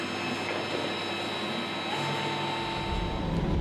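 Steady room tone: a faint electrical hum with thin high whines from the studio's equipment. A second steady tone joins about halfway, and a low rumble comes in near the end.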